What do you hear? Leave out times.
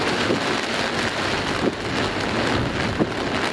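Torrential rain drumming on a car's roof and windscreen, heard from inside the cabin, a dense steady wash with many sharp drop impacts.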